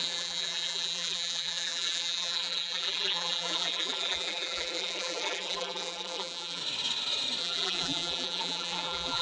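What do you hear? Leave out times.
Small gas-fired live-steam garden railway locomotive on 32 mm gauge track running with a train of coaches: a steady hiss of steam and exhaust with the rattle of wheels on the rails.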